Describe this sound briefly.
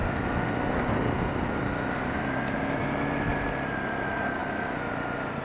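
2007 Triumph America's 865cc parallel-twin engine heard from the rider's helmet while riding through town, rising and falling in pitch as the bike speeds up and slows.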